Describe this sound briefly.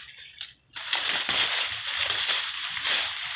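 Dry corn husks and leaves crackling and tearing as ears of field corn are husked and pulled from dry standing stalks by hand, in irregular bursts with a few sharp snaps.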